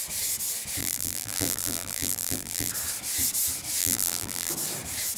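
Hand sanding block with 240-grit paper rubbing back and forth over dried primer on a car door panel, in quick regular strokes of about three a second. The primer is being sanded down to feather its edge smoothly into the bare metal.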